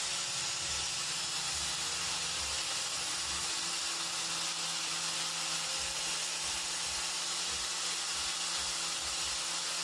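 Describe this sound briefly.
Electric angle grinder with a felt buffing wheel running steadily without a break, buffing a small plastic-encased piece to a shine.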